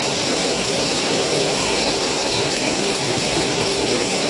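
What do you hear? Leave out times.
Industrial maxi-roll (jumbo tissue roll) rewinding machine running at speed, a loud steady mechanical rush of rollers and motors.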